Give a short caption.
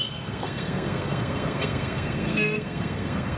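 Steady street traffic noise with vehicle horns beeping.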